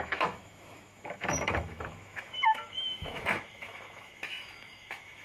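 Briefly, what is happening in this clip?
A wooden door being handled.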